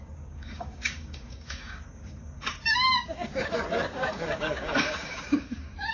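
Monkey squeals: short, high-pitched, arching calls, one at the start, another about two and a half seconds in and two more near the end. A woman laughs softly between them.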